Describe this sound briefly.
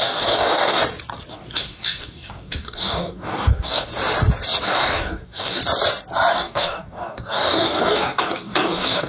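Noodles slurped from a bowl of soupy broth.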